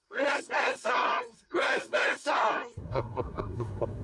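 Edited-in clip of a group of voices singing or shouting together in about three short bursts. The cabin background drops out while it plays and returns about three seconds in.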